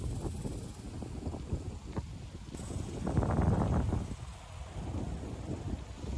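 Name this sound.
wind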